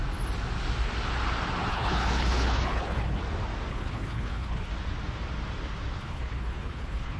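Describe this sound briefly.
Car driving on wet city roads in the rain: a steady low rumble with tyre hiss, and several swelling whooshes of traffic passing on the wet road.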